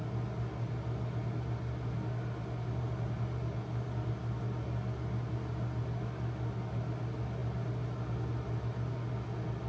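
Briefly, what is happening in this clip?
Steady low hum with an even hiss over it, like a fan running, unchanging throughout.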